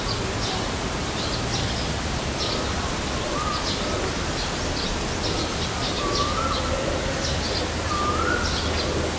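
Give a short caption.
Birds calling.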